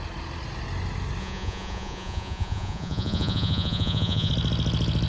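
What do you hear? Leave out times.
Large diesel trucks and a coach bus driving slowly past one after another, engines running. The sound changes abruptly several times.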